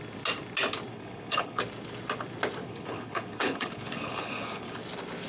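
Sharp, irregularly spaced clicks and taps of small screws and a screwdriver being handled and started into the projector's case, about a dozen in all.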